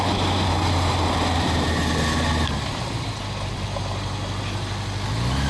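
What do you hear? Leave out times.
Suzuki GS650G Katana's air-cooled inline-four engine running on the road.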